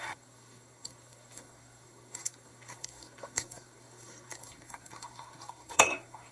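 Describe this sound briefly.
Drinking and eating sounds at a table. Just after a shot of liquor there is a knock.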